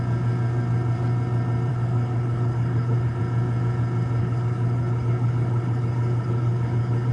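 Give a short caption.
Rocket R58 espresso machine's rotary pump running with a steady low hum while it pushes water through the puck during an espresso extraction.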